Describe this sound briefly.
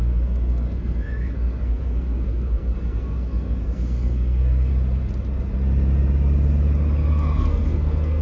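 Tofaş Doğan SLX's engine heard from inside the cabin as the car is driven hard.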